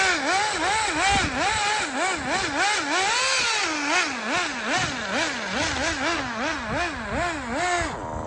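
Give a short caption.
Nitro RC drift car's small glow engine revving up and down in quick throttle blips.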